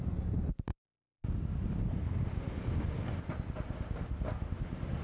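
Steady rumble of road traffic with cars passing on a city street. The sound drops out completely for about half a second, about a second in.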